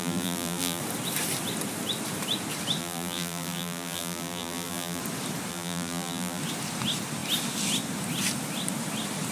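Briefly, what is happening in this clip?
Outdoor ambience.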